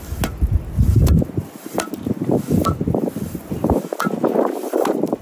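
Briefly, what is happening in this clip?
Spoon scraping and knocking against a steel pan as thick halva is pressed and shaped.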